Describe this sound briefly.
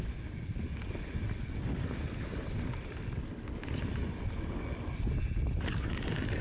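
Wind buffeting the microphone over the rolling noise of a Marin Alpine Trail XR mountain bike riding down a rough trail, with scattered knocks and rattles from the bike over bumps.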